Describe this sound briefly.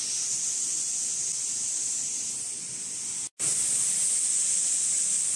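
Waterfall plunging onto rocks: a loud, steady rush of falling water.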